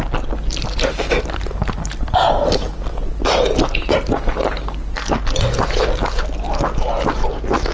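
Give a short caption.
Close-miked eating: slurping instant noodles and chewing with the mouth, giving many irregular short wet mouth noises and longer sucking slurps.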